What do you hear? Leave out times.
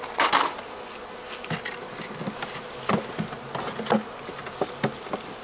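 Honeybees buzzing around an open hive, with repeated short wooden knocks and clacks as frames are lifted and set into the wooden hive box.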